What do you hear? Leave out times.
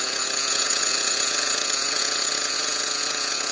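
Nitro RC truck engine running steadily at idle, a small high-revving motor whose pitch wavers a little now and then. The owner says it keeps flooding itself out.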